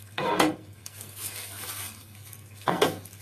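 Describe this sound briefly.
A metal ladle knocking and scraping against a cooking pot as thick homemade tomato paste is scooped out.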